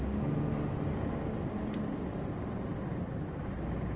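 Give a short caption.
1999 Nova Bus RTS's Cummins ISC inline-six diesel, heard from the rear seats inside the bus while it runs in service.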